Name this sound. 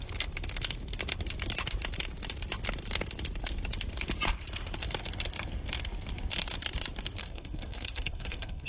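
campfire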